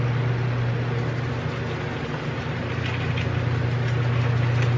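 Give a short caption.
A steady low hum.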